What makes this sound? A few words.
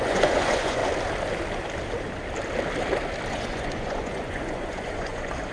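rushing water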